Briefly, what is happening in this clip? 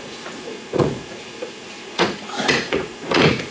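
A Chevrolet Volt battery module being set down and shifted into place by hand, its casing knocking and sliding against the neighbouring modules and the metal battery frame.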